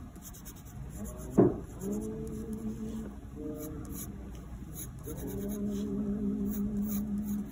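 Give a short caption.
Pencil scratching on paper in shading strokes.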